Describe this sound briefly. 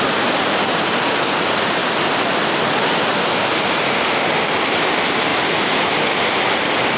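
Fukiware Falls, a wide curtain waterfall, pouring heavily over its rock ledge: a loud, steady, unbroken rush of falling water.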